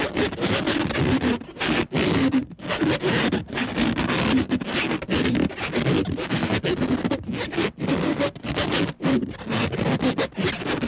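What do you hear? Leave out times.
Rapid, irregular scraping and scuffling on rough ground, like bodies and feet struggling in dry dirt and brush.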